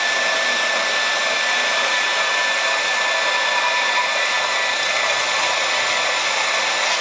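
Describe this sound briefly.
Vertical bandsaw running and cutting through a twisted bar of 3/8-inch square mild steel: a steady whir with a constant high tone.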